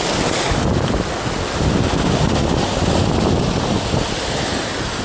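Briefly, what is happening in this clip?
Surf breaking and washing over rocks, with wind buffeting the microphone.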